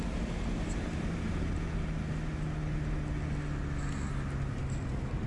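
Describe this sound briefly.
Car engine running at a steady, moderate speed while driving on a race track, with a constant engine hum over road and tyre rumble.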